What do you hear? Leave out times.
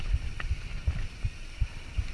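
Mountain bike ridden fast down a rooty forest singletrack: a steady low rumble with frequent sharp knocks and rattles as the bike goes over roots and small rocks.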